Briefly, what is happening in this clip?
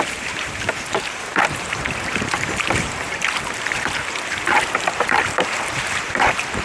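Kayak paddle strokes in choppy sea water.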